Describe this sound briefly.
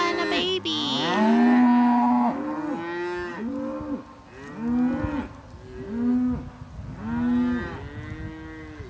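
A herd of cattle, cows and calves, mooing over and over.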